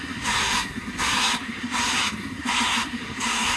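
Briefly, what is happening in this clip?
DAF food waste truck tipping its body to empty the load.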